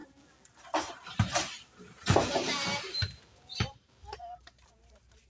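Plastic crates full of glass soda bottles knocking and clinking as they are stacked and moved on a hand truck: a handful of separate knocks about a second apart, with a longer rattle of bottles around the middle.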